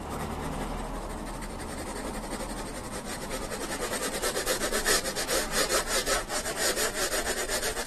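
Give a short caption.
Graphite pencil shading on sketchbook paper.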